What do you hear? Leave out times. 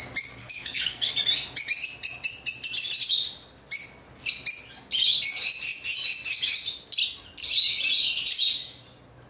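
Lovebirds chirping in high-pitched runs of rapidly repeated notes, several long bouts broken by short pauses.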